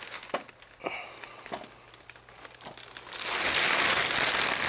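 Packaging being handled: a few faint knocks, then from about three and a half seconds in a rustling, crinkling noise of packing material being moved.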